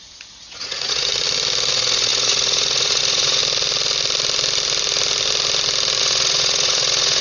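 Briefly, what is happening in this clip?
Singer 320K sewing machine stitching through thick leather-like material.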